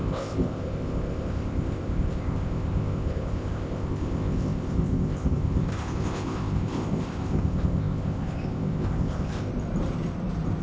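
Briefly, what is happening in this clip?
Tram running along its track.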